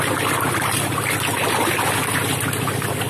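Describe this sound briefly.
Water splashing and trickling at the surface of a netted fish tank as fish stir the water.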